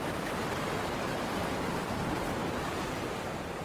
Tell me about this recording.
Sound of the waves, On the coast, Zoom H6 MS mic + Rode NT4